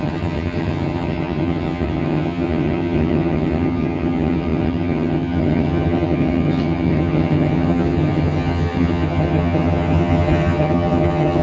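Sanyo 6000 series electric train running, heard inside the passenger car: the whine of its Mitsubishi IGBT inverter and traction motors over a steady rumble of wheels on rail. A steady inverter tone fades about five and a half seconds in, higher tones come in after it, and the rumble grows louder toward the end.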